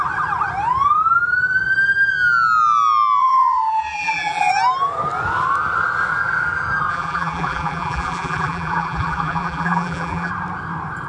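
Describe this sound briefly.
Emergency vehicle siren wailing, its pitch sweeping slowly up and down and holding high, over the low rumble of the vehicle.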